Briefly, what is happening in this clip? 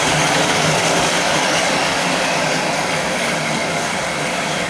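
Dornier 328's twin turboprop engines running as the aircraft moves past: a steady propeller drone with a high turbine whine.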